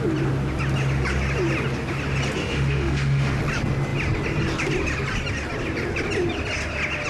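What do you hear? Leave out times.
Farmyard birds: small birds chirping and poultry calling on and off, with a low hum coming and going underneath.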